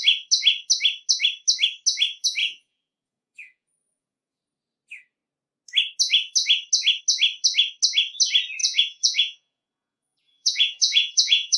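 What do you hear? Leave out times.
Common tailorbird calling loudly.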